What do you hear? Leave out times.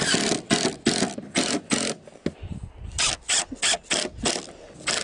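Makita brushless cordless impact driver driving screws into timber, its rattling run starting and stopping in many short bursts.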